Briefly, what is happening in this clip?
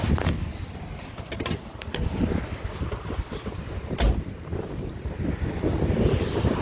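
A 396 big-block V8 with custom headers running with a low rumble.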